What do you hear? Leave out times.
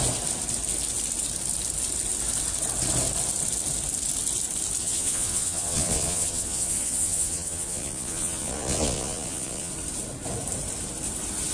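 Horizontal flow wrapping machine running.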